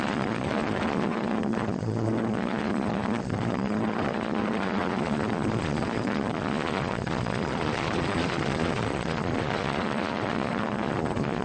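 Hexacopter drone's electric motors and propellers running steadily while it hovers, heard from its onboard camera as a constant rushing noise with a low hum that fades in and out.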